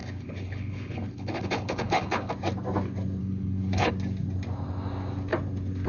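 Scattered small clicks and scrapes as the metal-canister inline fuel filter is worked out of its plastic mounting clamp on the fuel line, over a steady low hum.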